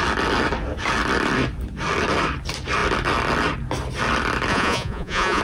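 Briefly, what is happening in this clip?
Chewing a mouthful of cornstarch chunks close to the microphone.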